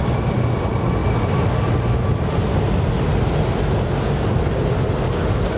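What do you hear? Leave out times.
Autorack freight cars rolling past at speed: a steady rumble and clatter of steel wheels on the rails.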